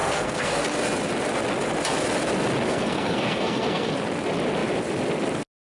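Bobcat 863 skid steer's Deutz four-cylinder turbo diesel running as the machine drives and turns, mixed with heavy wind noise on the microphone.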